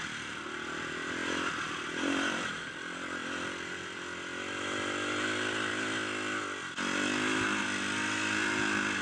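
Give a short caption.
Dirt bike engine running under load on a trail ride, its revs rising and falling through throttle and gear changes.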